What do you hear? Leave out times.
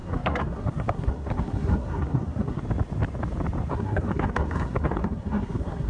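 Strong wind buffeting the microphone, with the rush and splash of choppy sea around a boat under way.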